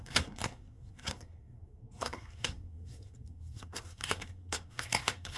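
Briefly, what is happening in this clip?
A tarot deck being shuffled by hand: quick runs of light card-on-card clicks and slaps.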